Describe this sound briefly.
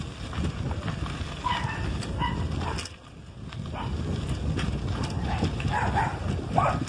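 Footsteps crunching along a sandy dirt road, with wind buffeting the microphone.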